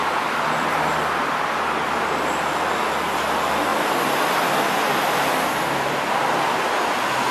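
Steady outdoor background noise: an even, continuous rushing sound with a faint low hum underneath that drops away about halfway through.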